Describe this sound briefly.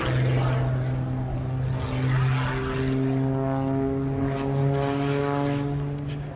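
Single-engine propeller aerobatic monoplane, the MXS-RH, running at high power through its manoeuvres. The engine-and-propeller pitch slides down and back up several times as the plane dives, climbs and passes overhead.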